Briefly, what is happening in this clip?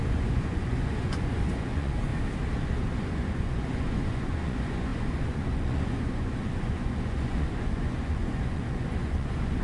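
Inside the cab of a Scania 500S truck cruising on the highway: a steady low rumble of engine and road noise that holds even throughout.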